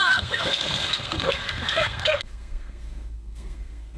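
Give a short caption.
A splash of water as a person drops from a sailboat's rope into shallow sea water.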